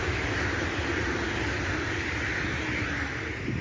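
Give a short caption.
Deutsche Bahn ICE high-speed train passing at speed.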